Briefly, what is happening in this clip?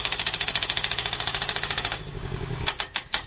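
Hydraulic guardrail pile driver hammering a steel guardrail post into the ground in rapid continuous blows.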